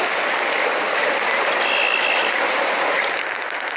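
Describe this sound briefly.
Flowing water of a shallow trout stream: a steady rushing hiss.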